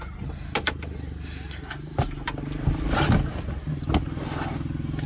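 A person climbing into a car's driver seat: a few scattered knocks and rustles against the seat and cabin, over a steady low hum.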